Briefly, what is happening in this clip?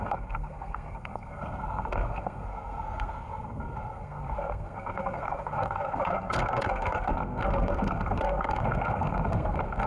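Mountain bike ridden over a dirt singletrack: tyre noise on dirt with rattling and knocks from the bike going over bumps.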